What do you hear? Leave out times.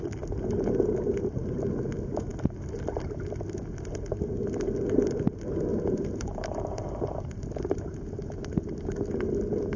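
Underwater water noise recorded below the surface: continuous gurgling and bubbling with a low hum.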